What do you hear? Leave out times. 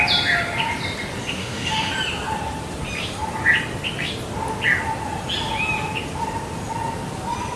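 Several songbirds singing and chirping at once, their short calls and trills overlapping.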